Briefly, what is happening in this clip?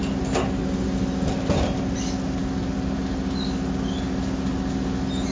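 Large industrial electric motor and its coupled drive running steadily: a constant machine hum with a few steady pitched tones.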